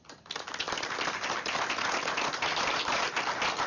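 An audience applauding, starting suddenly about half a second in and carrying on as loud, dense clapping from many hands.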